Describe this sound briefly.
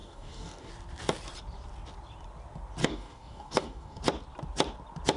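Chef's knife slicing through a zucchini and striking a plastic cutting board. There are two separate chops.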